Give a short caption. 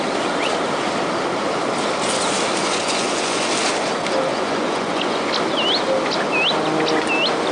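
Birds chirping in short repeated calls over a steady outdoor hiss, with a few brief bursts of handling noise from the landing net.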